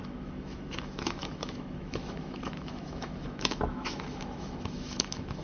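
Light plastic clicks and rustles of a trading card being slid into a soft sleeve and a rigid plastic top-loader by gloved hands and set down on a stack. The clicks come irregularly, with a sharper one about five seconds in.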